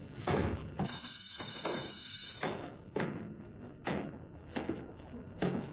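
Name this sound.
bell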